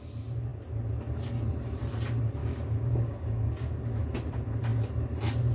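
A steady low hum with a few faint knocks and taps scattered through it.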